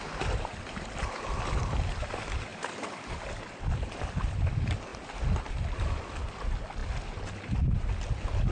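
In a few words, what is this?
wind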